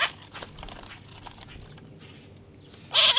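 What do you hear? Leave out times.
Common grackle at a hanging seed feeder close to the microphone: irregular pecking taps and clicks on the seed and plastic tray, with louder knocks and wing flutters as it shifts and lands.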